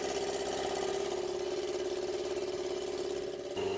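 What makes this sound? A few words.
motorcycle engine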